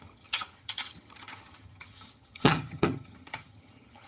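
A few sharp knocks and clacks of the unit's plastic front panel and metal casing being handled on a wooden table, the loudest a dull thud about two and a half seconds in.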